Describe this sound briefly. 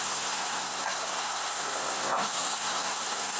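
Small steam tank engine hissing steam steadily as it creeps slowly into the platform.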